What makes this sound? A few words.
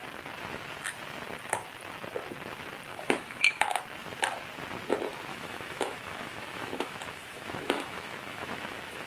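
water drops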